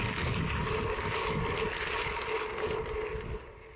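Wind buffeting the microphone over a low rumble and a faint steady hum, fading out near the end.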